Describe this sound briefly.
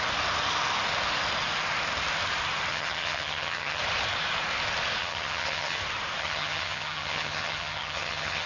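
HO-scale model trains running along the layout's track.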